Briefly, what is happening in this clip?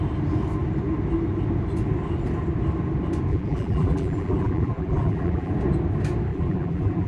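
Class 385 electric train's traction motors whining steadily at an even pitch, heard inside the passenger saloon over a low rumble of the wheels on the rails. A few light clicks come through now and then.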